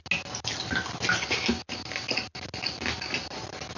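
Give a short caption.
Spiced water for pani puri dripping and splashing into a small bowl as fingers and a crisp puri shell are dipped in it, with scattered light clicks.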